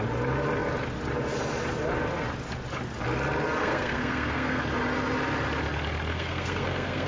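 An 8x8 trial truck's diesel engine works under heavy load on a steep mud bank, its revs rising twice. A short hiss of air comes about a second in.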